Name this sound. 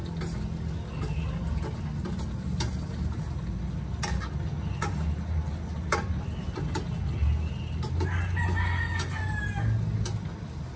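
rooster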